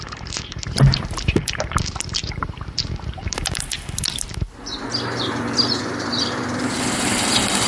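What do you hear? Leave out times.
Crisp crunching.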